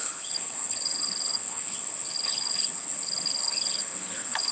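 Insects calling: a steady high-pitched drone with a pulsing, cricket-like trill repeated about once half a second in bursts of roughly half a second to a second. A single sharp click sounds about three-quarters of the way through.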